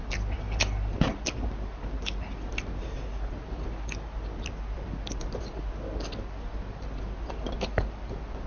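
Close-miked chewing of Samyang spicy instant noodles, with irregular sharp wet clicks from the mouth.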